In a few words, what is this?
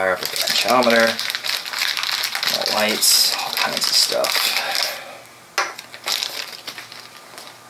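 packet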